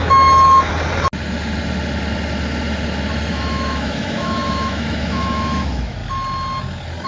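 Bobcat E42 mini excavator's travel alarm beeping, about one beep a second, over the low running of its diesel engine. A sudden break comes about a second in, after which the beeps are fainter. The engine sound drops away near the end.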